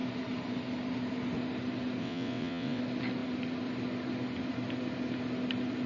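A steady mechanical hum with a constant low tone, with a few light clinks of a metal spoon against a glass bowl as spice powders are stirred with water into a paste; the sharpest clink comes near the end.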